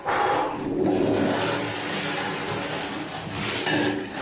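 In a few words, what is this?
cat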